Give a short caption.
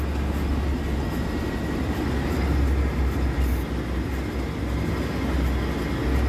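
Engine and road noise inside the cabin of a moving vehicle, a low rumble that steps up and down in level several times as the driver works the throttle.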